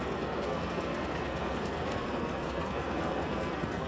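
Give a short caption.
Container freight train's wagons rolling past close by: a steady, loud rumble of steel wheels on the rails, with occasional sharp clicks and clacks.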